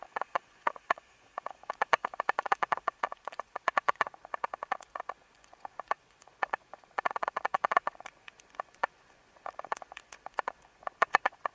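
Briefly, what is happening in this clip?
Rapid, irregular clicking and tapping on a sealed waterproof action-camera housing, coming in dense clusters with short lulls; the case muffles nearly all outside sound.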